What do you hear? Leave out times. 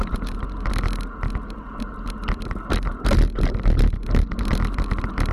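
Mountain bike riding down a rough dirt forest trail, heard through a bike-mounted action camera: a steady rush of tyre and ride noise with constant rattling and sharp knocks as the bike and camera mount jolt over bumps and stones.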